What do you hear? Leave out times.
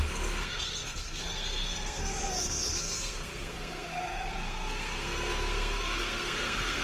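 Go-kart engine running at speed.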